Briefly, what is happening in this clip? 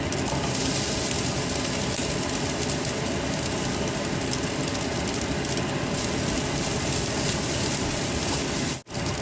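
Cold cooked rice and corn kernels sizzling steadily as they stir-fry in a nonstick wok.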